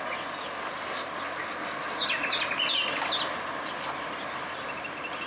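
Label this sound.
bird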